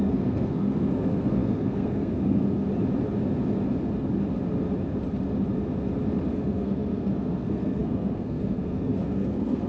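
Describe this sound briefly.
Airbus A321neo engines at takeoff power heard from inside the cabin through the takeoff roll and liftoff.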